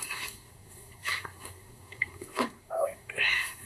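Mostly quiet, with faint taps of a finger on a tablet touchscreen and one sharp click a little past halfway. A brief soft vocal sound and breath follow the click.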